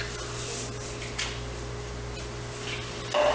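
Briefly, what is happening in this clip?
Tableware knocking on a dining table.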